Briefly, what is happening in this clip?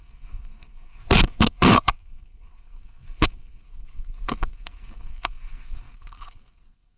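Handling noise on a harness-mounted action camera carried by a running French bulldog: a low rubbing rumble broken by sharp knocks.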